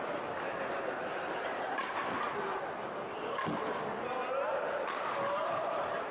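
Badminton rackets striking a shuttlecock in a rally: three sharp hits about a second and a half apart, over the steady murmur of an arena crowd.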